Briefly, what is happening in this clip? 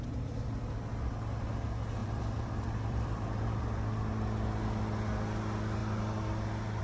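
Inside the cab of a Duramax diesel pickup cruising on the freeway.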